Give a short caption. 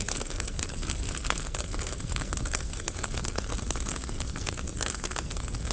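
Steady rain, a dense crackling patter of many fine drops that keeps on without a break.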